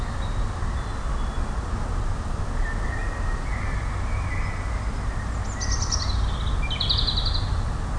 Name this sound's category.
Soundscapes > Nature